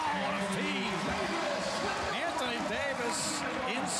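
Television play-by-play commentary over steady arena crowd noise at a basketball game.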